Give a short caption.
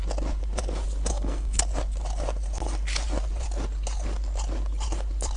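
Soft, powdery freezer frost being bitten and chewed, a dense, irregular run of small crunches. A steady low hum runs underneath.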